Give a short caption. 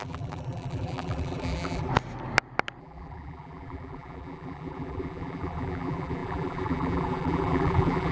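Amana APH1436M41AB packaged heat pump running: a steady compressor hum under the rushing of the condenser fan, with a few sharp clicks.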